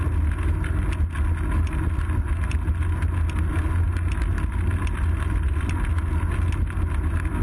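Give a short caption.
Wind rushing over the microphone of a seat-post-mounted GoPro on a moving bicycle, mixed with tyre and road noise: a loud, steady low rumble.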